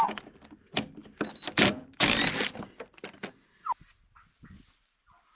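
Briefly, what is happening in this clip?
Claw hammer striking and prying at weathered wooden stall boards and a carriage bolt: a quick series of sharp knocks.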